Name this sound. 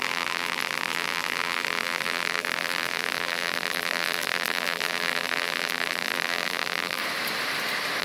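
rain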